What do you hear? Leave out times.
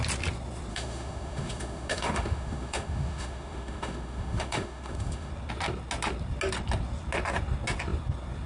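A packet being handled with crinkly clicks.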